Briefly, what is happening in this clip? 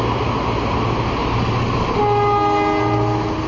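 Transnet Class 35-800 EMD diesel-electric locomotive approaching, its engine running with a low pulsing note that grows louder as it nears.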